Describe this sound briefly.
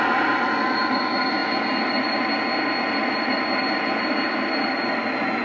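EMD 16-645E3 turbocharged diesel engine sound from a Zimo sound decoder, played through a G-scale GP40 model's small loudspeakers.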